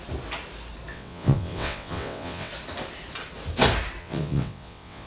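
Knocks and thumps of someone climbing on a wooden frame, with a sharp knock about two-thirds of the way through and a heavy thud near the end as he gets back down to the floor.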